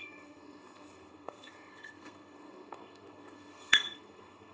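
Stainless steel mixer-grinder jar clinking as garlic cloves and ginger go in: a few light taps near the start, then one sharp clink with a short metallic ring about three and a half seconds in.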